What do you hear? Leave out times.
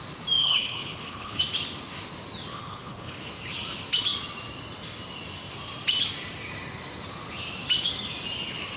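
Wild songbirds calling.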